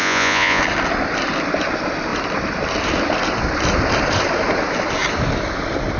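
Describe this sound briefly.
Creek water rushing steadily over rocks.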